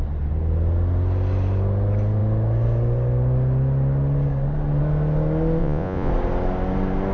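A car's V6 engine accelerating, heard from inside the cabin. Its pitch climbs slowly and steadily for about seven seconds, then drops sharply near the end as the gearbox shifts up.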